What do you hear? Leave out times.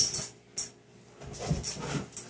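A pet dog in the background making short noises in a few separate bursts.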